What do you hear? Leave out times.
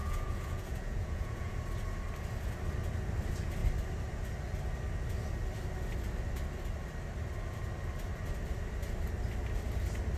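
Alexander Dennis Enviro 400 MMC double-decker bus on the move, heard from inside the passenger saloon: a steady low engine and road rumble.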